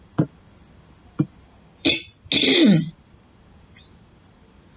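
A person makes one short, sharp cough-like burst from the throat about two seconds in, after a few small clicks.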